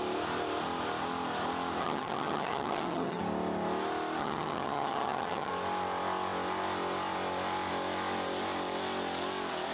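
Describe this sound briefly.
Gas big-block V8 of a GMC pickup running at high revs under full load while pulling a weighted sled, its engine note wavering up and down.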